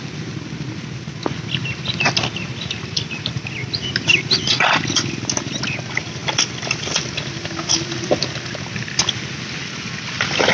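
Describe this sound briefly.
Bare hands digging and scooping in wet paddy-field mud.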